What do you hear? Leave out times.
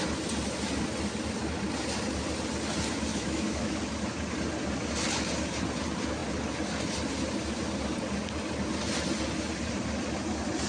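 Tractor-driven paddy thresher running under load as rice sheaves are fed into it: a steady mechanical drone from the spinning threshing drum and the Powertrac Euro tractor's engine, with occasional short rasps as the sheaves are beaten.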